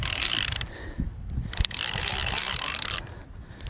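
Spinning reel being cranked in several spells with short pauses between them, its gears whirring as line is wound in against a hooked cownose ray.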